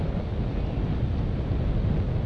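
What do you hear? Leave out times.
Wind buffeting the microphone of a camera on a moving bicycle.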